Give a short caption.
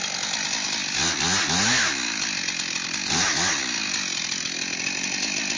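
Gas chainsaw cutting into a log, its engine pitch wavering up and down under load.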